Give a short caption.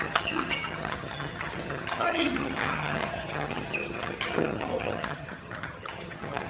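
Celluloid-type table tennis balls clicking off paddles and the tabletop in quick rallies, many short irregular clicks throughout, over background chatter.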